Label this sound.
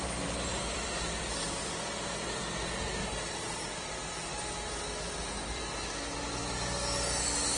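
excavator engine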